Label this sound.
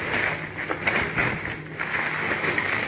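plastic wrapping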